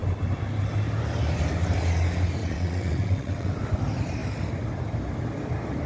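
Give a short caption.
Road traffic on a busy avenue: cars passing with engine and tyre noise that swells and fades.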